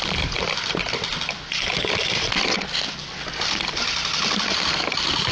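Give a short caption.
Footsteps crunching through dry grass and dead leaves, with steady rustling and clatter from the player's gear as he moves.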